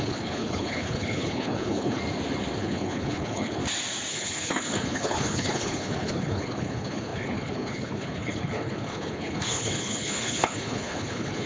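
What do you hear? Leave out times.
Belt-type concrete batching plant discharging gravel from its aggregate bins onto the conveyor belt: a steady machinery noise and pouring stone, broken by several hissing bursts.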